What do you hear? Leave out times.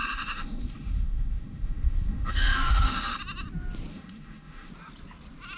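Goats bleating in a grazing herd.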